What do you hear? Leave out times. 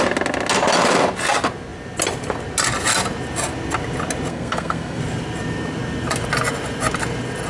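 Hammer striking a chisel against a steel motorcycle clutch basket.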